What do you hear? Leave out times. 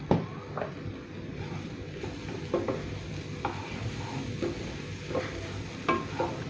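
A spatula stirring and scraping grated cauliflower and peas around a nonstick frying pan, in irregular scrapes and taps over a faint steady sizzle of the frying.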